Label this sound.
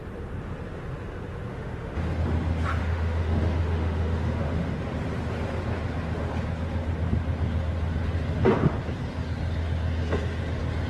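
train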